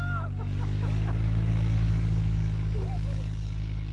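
Polaris Sportsman ATV engine running steadily as it tows a sled through deep snow, with children's voices in the first second or so.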